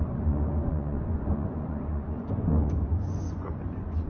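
Steady low rumble and noise on a phone recording, with faint voices and a few brief hisses about three seconds in.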